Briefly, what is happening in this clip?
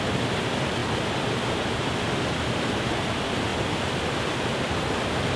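Small waterfall splashing over rock ledges into a pool, a steady rushing of water that never changes.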